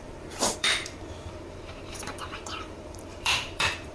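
An egg being knocked against the rim of a mixing bowl to crack it: two sharp clicks about three and a half seconds in, with a lighter click just under a second in.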